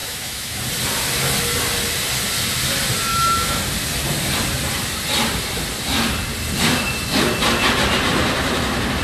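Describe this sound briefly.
LNER Peppercorn A1 steam locomotive 60163 Tornado hissing steam.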